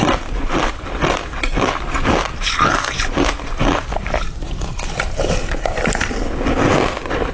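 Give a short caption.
Crushed ice being bitten and chewed close to the mouth.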